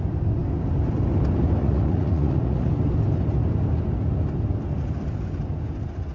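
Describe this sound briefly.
Airbus A350-900 landing rollout heard from inside the cabin.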